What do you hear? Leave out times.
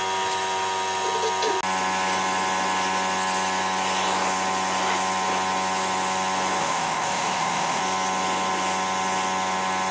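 Compressed-air spray gun spraying wood finish: a steady hiss over an even electric hum.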